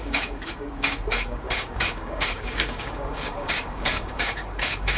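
Aerosol spray-paint can fired in rapid short puffs of hiss, about four a second, laying red paint onto a masked part.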